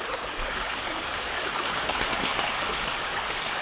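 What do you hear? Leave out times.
Shallow stream running steadily over stones, with mallard ducks splashing and paddling in the water.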